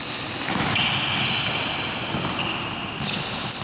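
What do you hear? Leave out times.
Basketball bouncing on an indoor court during play.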